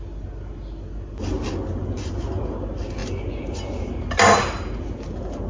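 Hands handling and cutting an avocado with a chef's knife: scratchy rustling and scraping of the skin and blade, then one loud, sharp knock of the metal knife on the counter about four seconds in, followed by a few light clicks.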